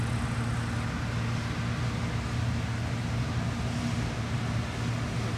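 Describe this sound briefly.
Bizon combine harvester running steadily while harvesting peas, its diesel engine giving a low, even drone.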